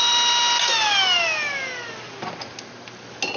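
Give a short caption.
Small 24 V DC cooling fan running with a steady whine.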